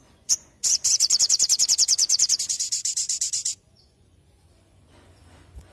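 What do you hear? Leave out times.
Olive-backed sunbird (sogon) singing: three long, very fast trills of high notes, with single sharp chirps between them.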